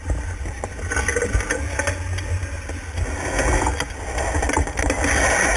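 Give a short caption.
Wind rumbling on the camera's microphone and water rushing past the hull of a Stiletto sailing catamaran under way. Scattered knocks and rattles of rigging and deck gear come through it.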